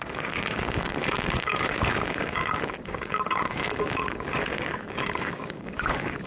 waves and boat - hydrophone recording
NY, USA, 9 January 2012